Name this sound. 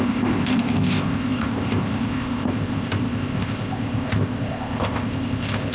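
machine hum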